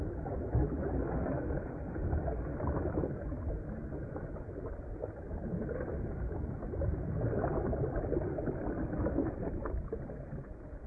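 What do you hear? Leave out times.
Choppy river water lapping and splashing while a dog swims in it, as a steady rushing noise with a few short, sharp splashes.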